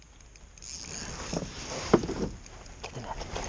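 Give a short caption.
Handling noise in a canoe: scraping and scattered light knocks against the hull as gear is moved about.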